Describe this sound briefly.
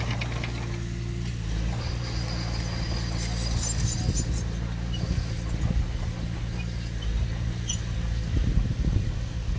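Diesel engine of heavy earthmoving machinery running steadily.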